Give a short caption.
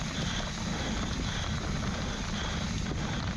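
Wind buffeting the microphone over the rumble and rattle of a Yeti SB140LR mountain bike riding fast down a dirt trail.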